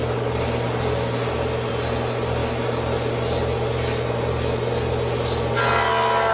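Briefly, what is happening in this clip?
Bandsaw running while cutting a rough quartersawn white oak plank.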